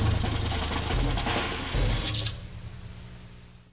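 Closing seconds of an experimental free-jazz recording: dense, rattling drum and percussion clatter over electric guitar and bass, with two louder hits, thins out and fades, leaving a low steady hum before the sound cuts off just before the end.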